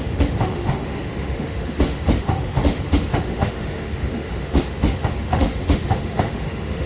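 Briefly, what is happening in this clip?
A JR 255 series electric multiple unit approaching and running in alongside the platform.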